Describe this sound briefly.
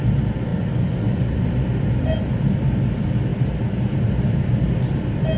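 ThyssenKrupp passenger elevator car descending, with a steady low rumble of travel inside the cab.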